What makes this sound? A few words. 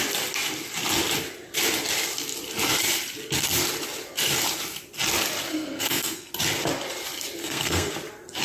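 stirring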